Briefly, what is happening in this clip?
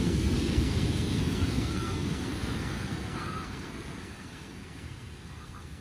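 Wind buffeting the microphone over the rush of surf on the beach.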